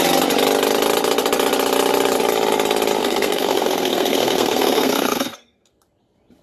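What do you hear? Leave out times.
A Stihl TS-series concrete cut-off saw's two-stroke engine is pull-started with its muffler removed.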